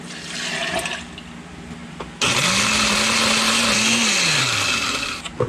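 Oster countertop blender running for about three seconds: its motor spins up, holds a steady pitch, then winds down, with liquid churning in the glass jar. A single clunk comes near the end.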